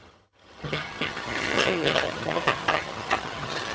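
Metal lid of a Weber charcoal kettle grill being lifted open, with a few light knocks and clatters over steady outdoor background noise.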